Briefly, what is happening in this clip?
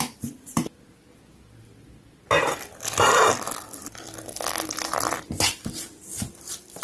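A metal spoon clinking and scraping against a steel bowl of rice flour while ghee is worked in: a run of sharp clicks, a pause.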